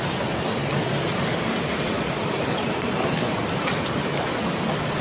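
Insects in the forest trilling steadily, a high-pitched pulsing drone that keeps on without a break.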